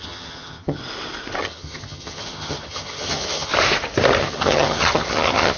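A cardboard retail box being opened and its packaging handled: rustling, sliding and many small knocks of cardboard and plastic, busier and louder in the second half.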